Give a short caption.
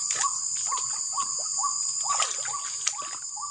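Night chorus of swamp wildlife.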